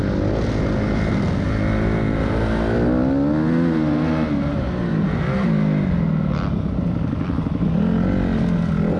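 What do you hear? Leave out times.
Motocross dirt bike engine heard close up from an on-board camera, revving up and dropping off again and again as the rider works the throttle around the track.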